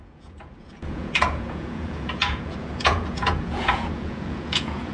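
Sharp metallic clinks at irregular intervals as tools work at a bolt under a truck's chassis. A steady low hum starts about a second in.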